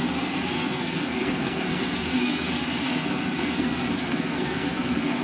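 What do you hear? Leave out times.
Steady low hum with an even hiss over it and a few faint light clicks, the kind of background a pan of masala frying on the stove gives.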